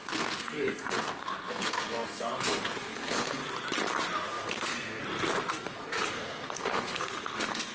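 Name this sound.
footsteps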